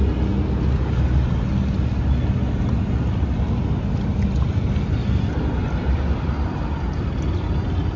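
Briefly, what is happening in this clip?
Steady road and engine rumble of a moving car.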